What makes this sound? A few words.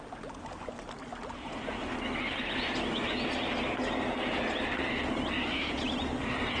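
cockatoo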